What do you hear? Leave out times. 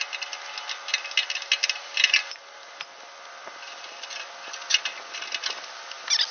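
Steel chain links clinking and rattling in short, irregular clusters as a chain is handled and hooked around a load hanging from a loader bucket.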